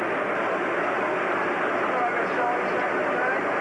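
Indistinct chatter of several voices over a steady, loud rushing noise.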